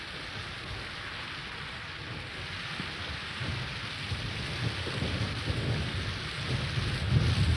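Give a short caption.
Rain falling steadily as an even hiss.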